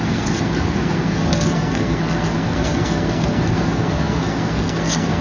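A plastic scoop scraping in a can of powdered infant formula and powder being tipped into a plastic baby bottle, heard as scattered soft scrapes and light clicks. A steady low hum runs underneath.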